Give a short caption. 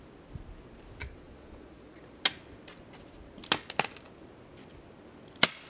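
Dry dead branches snapping as they are broken by hand into firewood lengths.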